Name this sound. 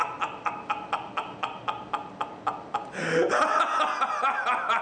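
laughter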